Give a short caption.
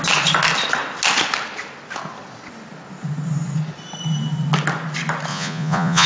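Table tennis ball clicking off rubber-faced bats and the table in rallies, a string of sharp irregular ticks over the low hum of a sports hall.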